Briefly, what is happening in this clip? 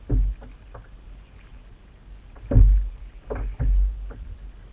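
A hooked fish thrashing and splashing at the surface beside a plastic fishing kayak, with knocks and bumps against the hull.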